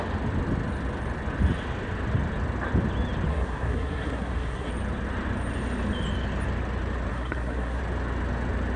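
Street traffic: a steady rumble of vehicles on a city road, with a few soft knocks in the first three seconds and a low hum that grows in the second half.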